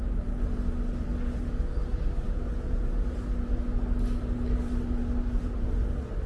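Urban outdoor ambience: a low steady rumble with a steady hum over it. The hum drops out briefly about one and a half seconds in and stops near the end.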